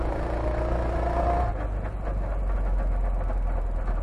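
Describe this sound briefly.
Go-kart engine running under throttle, its pitch rising and falling through a corner with wind and tyre hiss.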